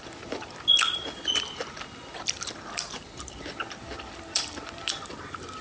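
Close-up mouth sounds of chewing sweet corn on the cob: irregular wet clicks and lip smacks, loudest about half a second in and near the middle.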